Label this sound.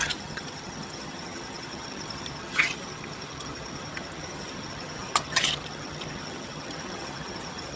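cracks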